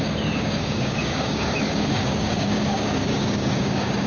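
Heavy fuel tanker truck's diesel engine running steadily as it drives, a low hum under a wash of road and traffic noise.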